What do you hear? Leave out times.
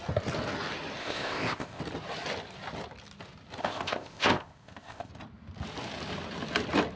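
Toy-car box and its packaging being handled and pulled apart: irregular rustling and crinkling with several sharp knocks and clicks.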